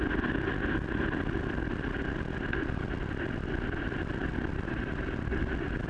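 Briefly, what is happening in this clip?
Motorcycle riding downhill on a wet dirt road: a steady drone of engine and wind noise that holds an even pitch and level throughout.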